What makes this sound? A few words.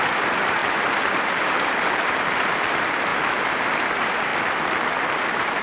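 applause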